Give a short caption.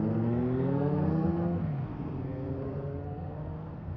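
Honda CB500X parallel-twin engine pulling away and accelerating.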